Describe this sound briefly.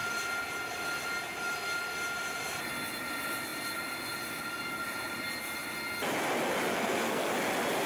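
Harrier jump jet's Rolls-Royce Pegasus turbofan running on deck with a steady high-pitched whine.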